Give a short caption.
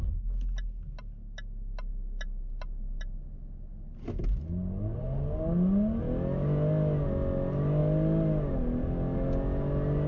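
A sports car's engine accelerating hard, its pitch climbing and dropping back at each gear change, heard in two separate runs.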